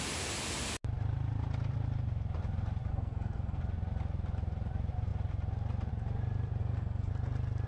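A waterfall's steady rush for about a second, then a sudden cut to a small motorcycle engine running, heard from on the bike as a steady low drone with a rapid pulse.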